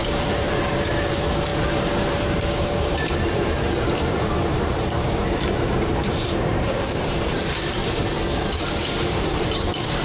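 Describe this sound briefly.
Lobster meat sizzling on a steel teppanyaki griddle, with scattered light clicks and scrapes of a steel knife and fork against the plate.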